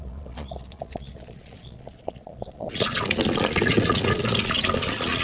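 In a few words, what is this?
water tap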